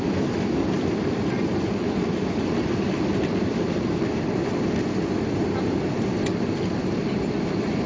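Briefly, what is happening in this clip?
Steady cabin noise of a twin-engine Airbus A330 in its climb after takeoff, heard from inside the cabin: the engines and the rush of air past the fuselage make an even, deep rumble that does not change.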